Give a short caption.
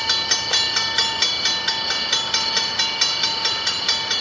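Diesel commuter train approaching on the Danbury branch.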